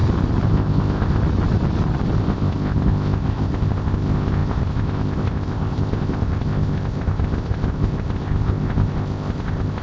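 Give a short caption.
Outboard motor of a river boat running steadily underway, with wind noise on the microphone and water rushing past the hull.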